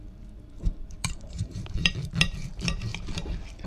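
Knife and fork scraping and clicking on a plate as a steak is cut, with a string of sharp clinks.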